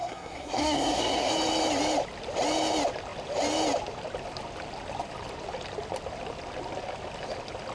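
RC crawler truck's electric motor and gears whining at a steady pitch in throttle bursts: one long run that breaks off, returns, then comes back twice briefly before stopping, the truck held in place against the rocks. After that the shallow stream trickles on its own.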